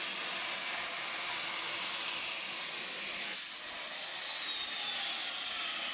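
Gas turbine engine of a turbine-powered 1989 Batmobile, a loud steady jet-like hiss and high whine as the car drives by; about three and a half seconds in, the whine starts falling in pitch as it passes.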